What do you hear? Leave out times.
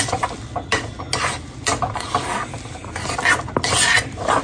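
Spatula scraping and stirring a thick, sticky tilgul mixture of roasted sesame seeds, crushed peanuts and jaggery syrup around a heavy-bottomed kadhai, in irregular rasping strokes with light knocks.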